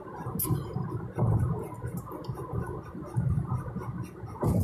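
Road noise inside a car's cabin at highway speed: a low, uneven rumble of tyres and engine, with two short thumps, about one and a half seconds in and near the end.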